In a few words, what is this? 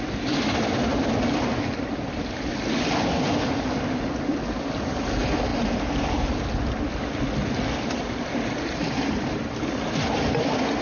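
waves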